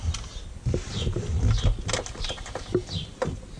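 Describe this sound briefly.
Phillips screwdriver driving the screws at a car's shifter base, with irregular small clicks and knocks of metal and plastic and low thumps and rubbing of hands working in the centre console.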